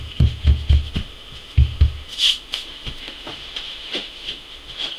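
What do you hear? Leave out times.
A palm patting a round of msemen dough flat on a floured wooden board.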